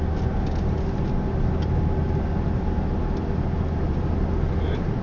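Lorry's diesel engine and tyre noise heard inside the cab while cruising on a motorway: a steady low drone.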